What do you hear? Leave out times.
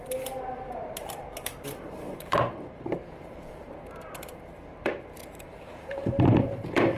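Hand vegetable preparation with a knife.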